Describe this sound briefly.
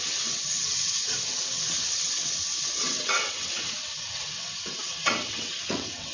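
Sliced capsicum and onion sizzling steadily in hot oil in a metal pot, with a steel ladle scraping and clinking against the pot as the vegetables are stirred.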